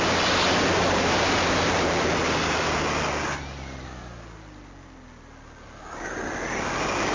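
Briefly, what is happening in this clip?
Model aircraft's motor and propeller, heard from a camera on board, over a rush of wind.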